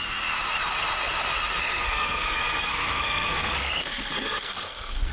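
StrikeMaster Lithium 24V battery-powered ice auger drilling into lake ice, its electric motor running with a steady high whine. About four and a half seconds in, the whine fades and a low rumble takes over.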